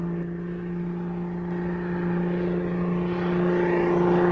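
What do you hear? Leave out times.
A propeller-driven light aircraft makes a low, fast pass overhead.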